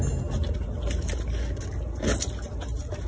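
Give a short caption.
A Corgi-Chihuahua mix dog's paws and a ball scuffing and crunching through dry leaves and wood mulch as the dog noses and paws at the ball, with scattered crackles over a steady low rumble.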